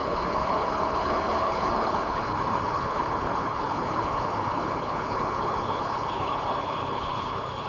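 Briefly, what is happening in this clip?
TVS Apache RTR 200 4V motorcycle ridden along a highway at about 55–60 km/h: steady wind rush and road noise mixed with the engine and passing traffic.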